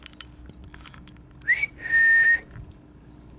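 A person whistling: a short upward-sliding note about halfway through, running straight into a held steady note, with faint clicks and light jingling before it.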